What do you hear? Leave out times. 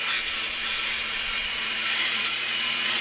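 EGO 56-volt 8-inch battery lawn edger running with its blade cutting into turf and soil: a steady electric motor whine with scraping from the blade. The pitch sags briefly several times as the blade takes load.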